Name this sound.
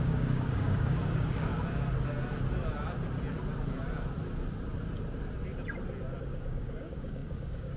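vehicle engine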